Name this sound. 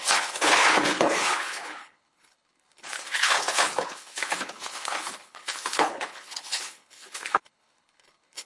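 packaging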